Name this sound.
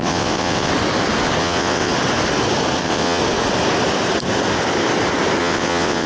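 stream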